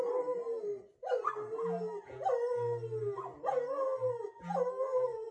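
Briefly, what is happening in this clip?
Dogs howling along to a saxophone: long wavering howls throughout, with the saxophone playing short, low held notes underneath.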